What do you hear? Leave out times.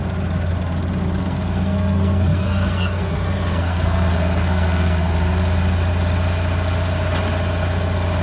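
Hitachi 220 excavator's diesel engine working steadily under load as it loads a dump truck.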